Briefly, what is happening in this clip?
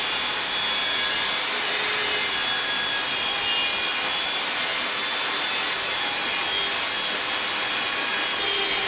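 Evolution Rage 5-S table saw running, its blade cutting a kerf through the wooden base and zero-clearance plate of a crosscut sled as the sled is pushed through; a steady, even sawing noise.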